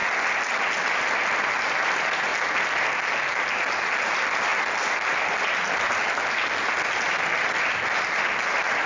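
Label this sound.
applause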